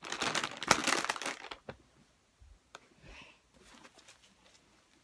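Disposable diaper crinkling as it is handled: a loud stretch of rustling for about a second and a half, then softer rustles.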